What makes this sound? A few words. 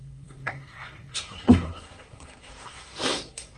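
cup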